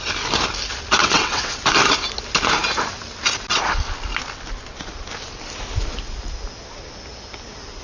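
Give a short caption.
Hand hoe chopping into earth and roots and scraping soil aside: a run of irregular sharp strikes and scrapes, digging up cassava roots.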